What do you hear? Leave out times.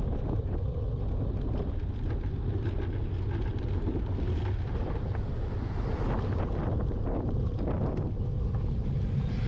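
Wind buffeting the microphone of a moving bike: a steady low rumble.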